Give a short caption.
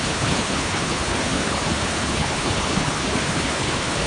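Rhine Falls: the loud, steady rush of water pouring over the falls and churning in the basin below, an even hiss that never lets up.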